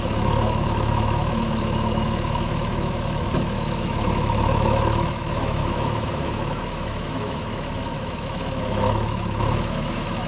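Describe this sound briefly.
Heavy vehicle engine sound running steadily, laid over the toy footage.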